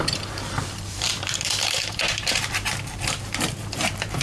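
Pizza cutter wheel rolling through a crisp baked cheese-and-egg Flammkuchen base on baking paper, making an uneven run of crunchy clicks and crackles.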